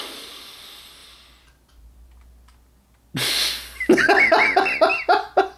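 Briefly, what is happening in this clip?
A man laughing.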